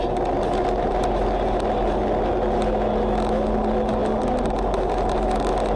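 Car driving at highway speed, heard from inside the cabin: a steady, loud drone of engine and road noise.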